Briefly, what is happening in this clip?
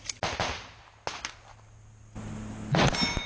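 Pistol shots fired rapidly at steel plates.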